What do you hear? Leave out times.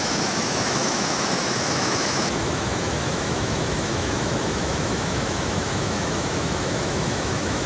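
Whitewater river rapids rushing steadily.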